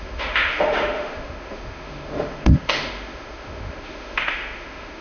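A single sharp, loud click about two and a half seconds in, with a few soft hissy rustles around it.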